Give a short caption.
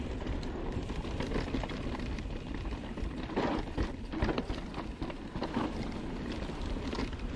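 Mountain bike rolling fast down a dirt singletrack: steady wind rumble on the bike-mounted microphone.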